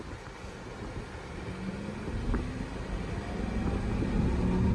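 Cabin sound of a 2024 Acura ZDX A-Spec electric SUV accelerating: a thin electric-drive whine climbs steadily in pitch from about two seconds in. Road and tyre rumble grows louder with it.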